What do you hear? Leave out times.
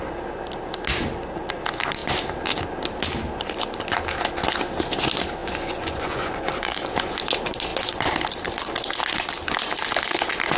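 Printed foil wrapper of a chocolate surprise egg being peeled and torn off by hand, crinkling and crackling.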